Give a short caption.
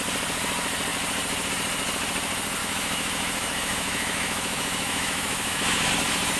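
Sawmill band saw running and cutting lengthwise through an acacia log: a continuous, even mechanical hiss and hum that swells slightly a few times.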